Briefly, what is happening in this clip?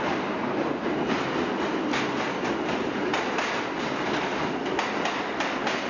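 R160 subway train pulling into the station, its wheels clacking over rail joints in a rapid run of clicks while a faint squeal and whine rise as it brakes.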